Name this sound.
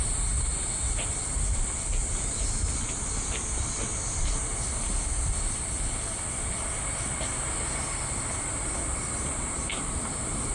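insects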